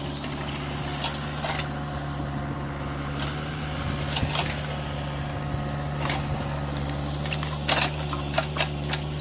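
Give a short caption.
Kubota mini excavator's diesel engine running steadily under working load, with repeated knocks, clanks and cracks as its rake attachment digs through soil and drags brush.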